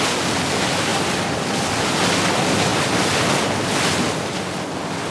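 Water rushing and breaking in a ship's bow wave, with wind on the microphone and a faint low drone underneath.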